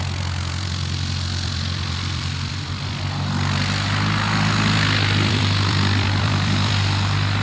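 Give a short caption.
Piston engine and propeller of a Piper PA-28-type light aircraft running steadily at taxi power.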